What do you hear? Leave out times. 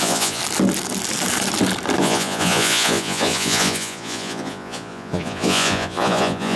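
Cardboard hobby box of trading cards being cut open and unpacked by hand: irregular scraping, rustling and tearing of the box's seal and cardboard, with the inner box sliding out of its sleeve and short knocks of cardboard on the table.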